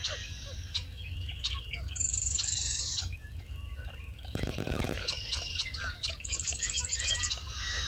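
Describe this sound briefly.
A chorus of marsh birds at dawn: repeated high trills and short chips and calls overlapping one another.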